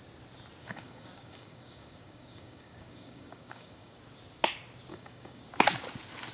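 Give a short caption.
Cedar branches snapping sharply as they are pruned off the lower trunk, about four cracks.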